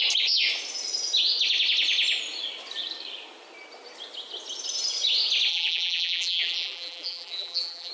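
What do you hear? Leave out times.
A songbird singing.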